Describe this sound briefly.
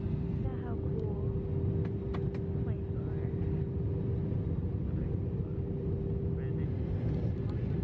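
Jet airliner cabin noise in flight: a steady low rush with a constant hum, faint voices in places.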